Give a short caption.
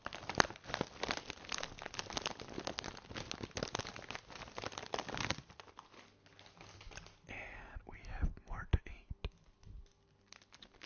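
Foil-lined crisp bag crinkled and squeezed by hand right at the microphone.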